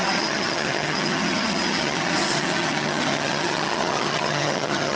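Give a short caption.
Indistinct chatter of roadside spectators, with a car's engine running low in the background. The sound holds steady, with no single loud event.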